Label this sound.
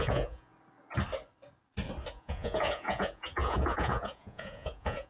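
keyboard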